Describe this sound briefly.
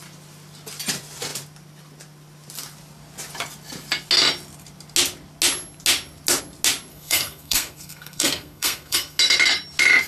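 Hand hammer blows on red-hot flat bar steel lying on an anvil, rolling the strip into a truncated cone. A few light knocks come first.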